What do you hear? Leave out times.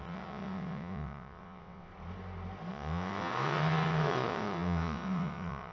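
Renault 1.5 dCi four-cylinder turbo diesel engine idling.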